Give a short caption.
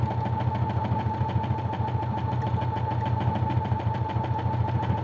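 Brother XR9550 computerized sewing machine running at a steady speed, its motor whining evenly under a rapid, even ticking of the needle. It is stitching its built-in meandering quilting stitch on its own, with the fabric held still.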